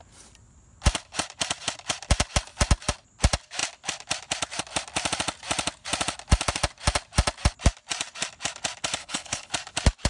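Airsoft rifle firing: a couple of single clicks, then from about a second in long rapid full-auto bursts of sharp snapping shots with short pauses between them.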